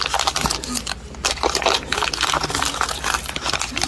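Small clear plastic bead bag crinkling and crackling as fingers work its top open, in a quick run of small crackles.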